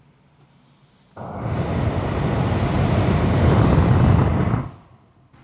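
2006 Honda Accord's climate control blower fan switching on about one and a half seconds in. It runs as a steady, slowly building rush of air for about three and a half seconds, then cuts off suddenly. This is the automatic climate control self-test cycling the blower.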